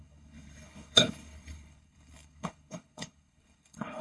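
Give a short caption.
A person burping after eating, with a rustle of clothing and one sharp click.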